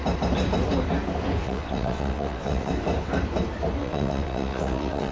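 Wengernalpbahn rack-railway train heard from on board, running steadily: a low rumble of wheels and motors with rapid, irregular clicking and clacking from the track.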